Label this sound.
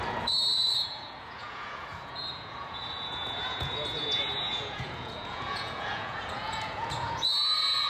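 whistle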